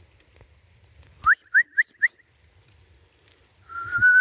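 A person whistling to call dogs in: four short rising whistles in quick succession about one and a half seconds in, then a long, nearly level whistle that starts near the end.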